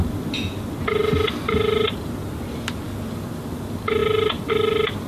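Ringback tone of an outgoing phone call, heard through a smartphone's loudspeaker. It is the double-ring pattern, two short rings close together, heard twice about three seconds apart: the call is ringing and has not yet been answered.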